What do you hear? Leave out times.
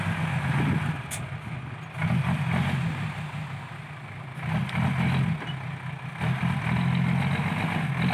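An Isuzu dump truck's diesel engine runs under load, its revs rising and falling as it tips and pulls away through loose sand.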